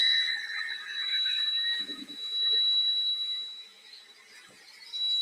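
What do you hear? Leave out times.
Cordless drill driving a paddle mixer in a plastic bucket, stirring a batch of epoxy resin. The motor runs with a steady high whine.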